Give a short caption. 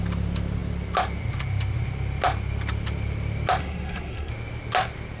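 Daisy PowerLine 901 multi-pump air rifle being pumped.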